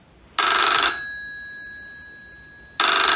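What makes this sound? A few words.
telephone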